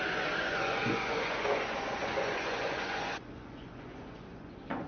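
Cordless stick vacuum cleaner running, starting with a click and cutting off suddenly about three and a half seconds in. A short knock follows near the end.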